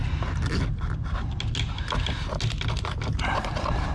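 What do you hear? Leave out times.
Irregular light clicks and rattles of a car's windshield wiper arm being handled and lifted off its spindle, over a steady low hum.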